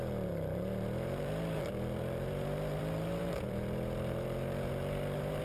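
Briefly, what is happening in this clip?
Mercedes C63 AMG's 6.2-litre naturally aspirated V8 under full-throttle acceleration from a standstill, heard from inside the cabin.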